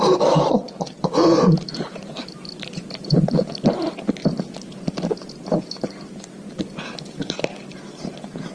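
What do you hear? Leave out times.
A dog chewing and crunching a chicken foot: irregular sharp crackling bites on the bone.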